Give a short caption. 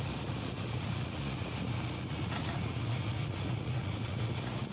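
Vehicle engine running steadily with road noise, heard from inside the moving vehicle's cabin: a constant low hum.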